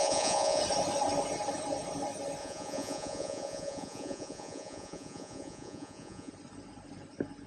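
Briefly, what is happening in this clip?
Compressed air rushing out of a train's brake pipe as the driver's brake valve is thrown into emergency braking for a brake test.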